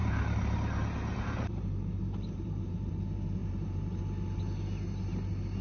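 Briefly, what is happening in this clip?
Diesel engine of a JCB 3DX backhoe loader running steadily as the machine drives.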